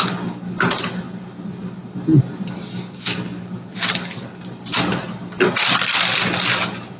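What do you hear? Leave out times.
A stick of old 1989 baseball-card pack gum being bitten and chewed: short, irregular crunching and cracking bursts.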